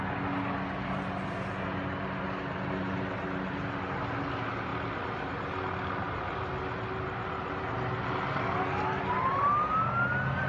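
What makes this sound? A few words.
siren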